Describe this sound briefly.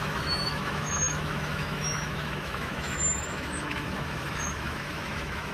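Diesel engine of a Volvo FH logging truck running at low speed as it creeps through a tight turn with a long log trailer.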